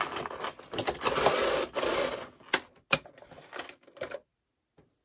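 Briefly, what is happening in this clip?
A cardboard toy box being opened and its plastic-windowed insert slid out.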